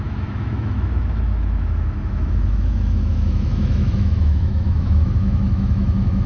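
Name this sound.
car engine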